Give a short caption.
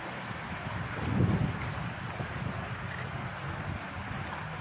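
Wind blowing across a phone microphone outdoors: a steady hiss.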